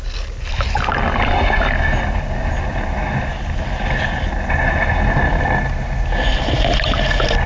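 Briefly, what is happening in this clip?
Creek water flowing around a GoPro Hero 4 Black's underwater housing, heard muffled from below the surface.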